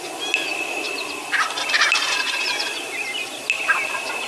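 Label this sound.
turkey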